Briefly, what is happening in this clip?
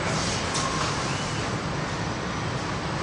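Steady machinery noise of an automated car-body sealing line, dense and even.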